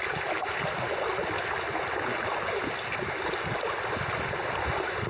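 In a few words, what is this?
river water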